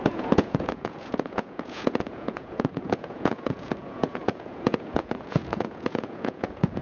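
Fireworks display: aerial shells going off in a dense, irregular barrage of sharp bangs and crackles, several a second, with no break.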